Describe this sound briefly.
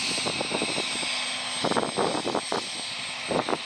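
UH-60 Black Hawk helicopter running on the ground: its twin turboshaft engines give a steady high whine over a constant loud rush from the turning rotor. Irregular gusts buffet the microphone throughout.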